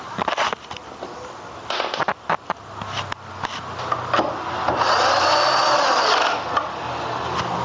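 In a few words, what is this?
power drill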